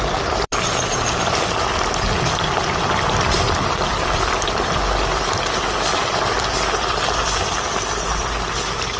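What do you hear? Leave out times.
A pot of tinned mackerel stew boiling hard in a black cast-iron pot over a fire.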